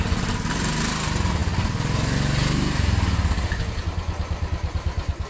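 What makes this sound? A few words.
motorcycle engine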